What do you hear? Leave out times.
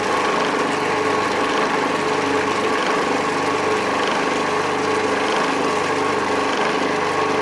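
Magimix Patissier food processor motor running steadily with its mini bowl, the blade blending mayonnaise as oil is poured in through the feed tube. An even, unbroken motor hum.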